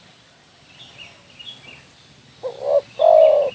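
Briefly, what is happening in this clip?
Spotted dove cooing.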